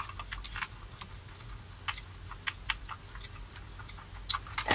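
Hand screwdriver turning a screw into a plastic wall switch: faint, irregular light clicks and ticks, with a few louder clicks near the end.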